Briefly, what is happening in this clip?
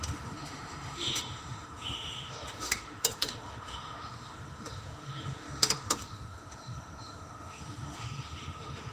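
Person eating rice and sardines by hand: scattered sharp clicks of chewing and lip-smacking, with an occasional knock of a glass or dish on the table. Faint chirping and a steady hum sit underneath.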